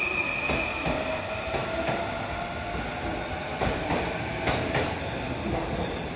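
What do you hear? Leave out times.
E531 series electric commuter train accelerating away from a platform.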